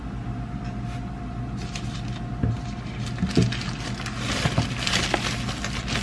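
Thin plastic packaging rustling and crinkling in hands during unboxing, in soft, irregular bursts through the middle, with a few light knocks, over a faint steady hum.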